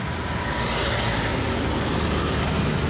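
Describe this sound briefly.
Steady street-traffic background: a continuous low rumble of passing road vehicles with no single event standing out.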